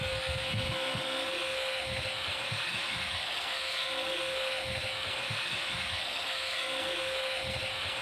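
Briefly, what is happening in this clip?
Corded electric angle grinder running at full speed with a steady whine, its disc grinding against a steel box-tube bracket with a loud, continuous hiss.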